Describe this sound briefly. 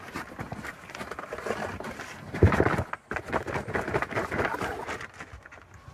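Cardboard box being turned over and opened by hand.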